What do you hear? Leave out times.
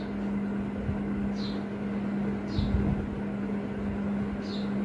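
Steel tweezers clicking on a small metal part of a watch movement.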